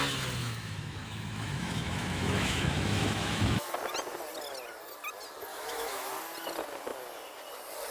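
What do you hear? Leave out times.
Road and wind noise from riding a motor scooter through town traffic, with a heavy low rumble and muffled voices.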